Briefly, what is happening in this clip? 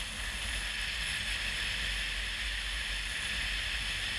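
Car driving steadily along a road: continuous tyre and engine noise with a deep rumble, unchanging throughout.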